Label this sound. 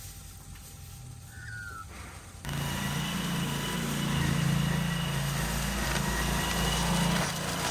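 flail mower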